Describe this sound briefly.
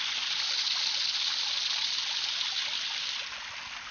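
Water rushing through a vortex tube, a steady high hiss of flowing water.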